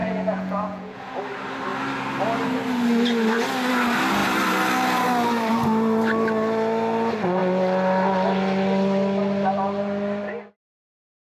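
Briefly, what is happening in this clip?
Renault Clio race cars running hard at high revs as they corner and accelerate uphill past the camera, one car after another, the engine note jumping in pitch several times with gear changes.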